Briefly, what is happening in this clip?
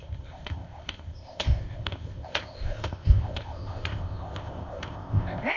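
Jump rope skipping on a foam exercise mat.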